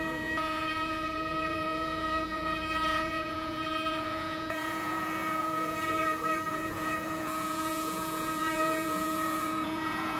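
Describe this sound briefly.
Eight-spindle CNC wood router running, its spindles giving a steady high whine with several held tones over the hiss of the bits carving hardwood blocks.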